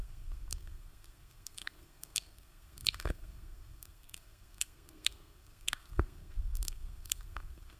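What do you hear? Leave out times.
Close-miked ASMR mouth sounds.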